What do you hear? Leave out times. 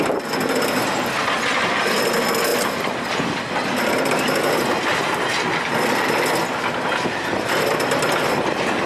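New Holland 282 square baler running off a tractor's PTO, its mechanism clattering steadily in a repeating rhythm.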